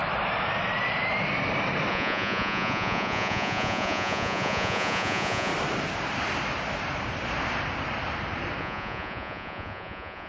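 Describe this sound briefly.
Four jet engines of a Boeing 747 freighter on its landing roll.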